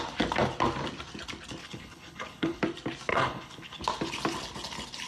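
Spoons stirring glue-and-activator slime in plastic bowls: irregular clicks and scrapes of spoon against bowl, the loudest a little after three seconds in.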